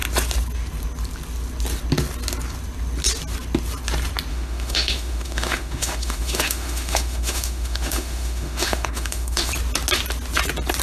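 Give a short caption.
Pink butter slime made from glue, shaving cream and Model Magic being kneaded and squeezed by hand, giving irregular sticky pops and crackles.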